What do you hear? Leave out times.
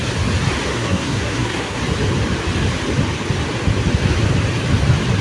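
Rough sea surf breaking against a rock seawall, with wind buffeting the microphone in irregular low rumbles.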